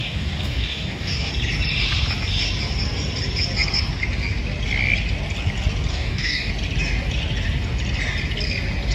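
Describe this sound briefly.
Outdoor insects calling in a high, steady buzz that comes and goes, with bird chirps mixed in, over a low rumble.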